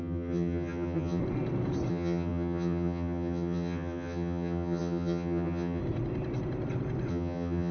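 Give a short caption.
Steady road and engine noise of a car cruising on a highway, heard from inside the cabin: a continuous low rumble and hum.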